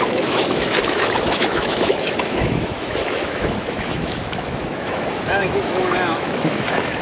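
Shallow surf washing and swirling around wading feet at the water's edge, with wind buffeting the microphone, most strongly about two and a half and three and a half seconds in.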